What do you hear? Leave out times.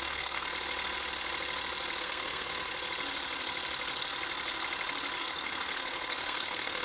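Model three-cylinder oscillating steam engine running on steam from a small copper boiler: a steady rapid mechanical clatter with a continuous steam hiss.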